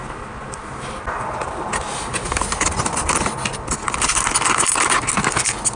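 A Disney Doorables blind pack being opened by hand: the cardboard box and its plastic inner packaging crackle and crinkle in a run of sharp clicks that gets louder just past the middle.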